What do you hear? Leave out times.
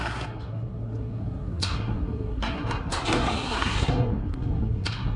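Cordless drill/driver running in a series of short bursts, each spinning up and down with a whine, as it backs screws out of a condenser fan guard. A steady low hum runs underneath.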